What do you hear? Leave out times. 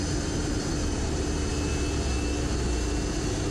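Boeing 747-200F jet engines running after start: a loud, steady roar with several turbine whines that slowly shift in pitch.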